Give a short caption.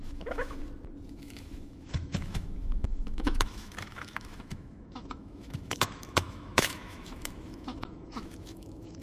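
Designed film sound of a feathered dinosaur in a cave: scattered sharp crunches and clicks of its movement over a faint steady low drone.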